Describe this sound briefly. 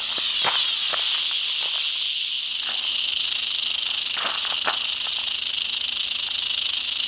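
Western diamondback rattlesnake rattling its tail in a steady, unbroken buzz, its defensive warning, as it is cornered and lifted with a snake pole. A few light footsteps and rustles in dry grass come through underneath.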